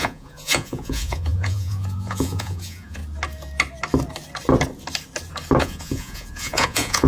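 Screwdriver turning the threaded adjuster bolt on a chainsaw's adjustable muffler outlet, winding it out to open the exhaust hole. It makes scattered metal clicks and taps, with several in quick succession near the end. A low hum starts about half a second in and lasts about two seconds.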